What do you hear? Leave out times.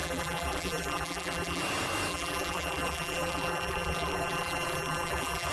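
Automatic ceramic-roller cleaning robot running: a steady high motor whine and low hum over the rubbing noise of its rotating cleaning head on the ceramic furnace rollers.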